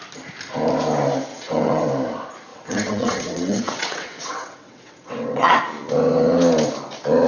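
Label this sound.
dog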